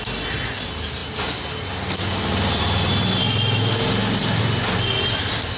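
A low rumble swells and fades in the middle, with a few sharp clicks and faint high chirps.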